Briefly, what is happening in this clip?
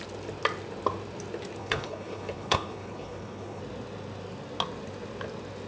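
Wooden spoon stirring a thick masala in a pot: faint, irregular clicks and taps of the spoon against the pot, about eight in all, over a low steady hum.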